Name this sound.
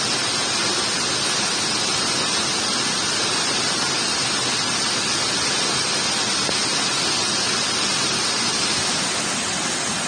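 falling water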